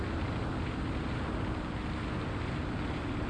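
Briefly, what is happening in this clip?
Beta RR 125 LC enduro motorcycle's single-cylinder engine running steadily under way, its note shifting slightly down and up with small throttle changes.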